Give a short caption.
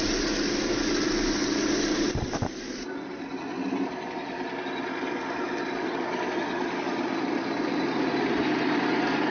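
Heng Long 1:16 scale RC Challenger 2 tank running, its sound unit playing a simulated tank engine over the whir of its drive motors and tracks. The sound changes abruptly several times as one driving clip cuts to the next.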